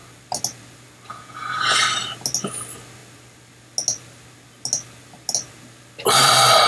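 A handful of sharp computer mouse clicks, spaced roughly a second apart, with a longer, louder rush of breathy noise about six seconds in.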